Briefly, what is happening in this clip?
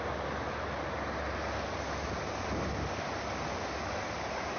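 Flash-flood water rushing through a desert wash, a steady churning of fast, muddy, turbulent current.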